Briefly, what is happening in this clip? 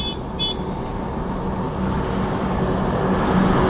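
Highway traffic.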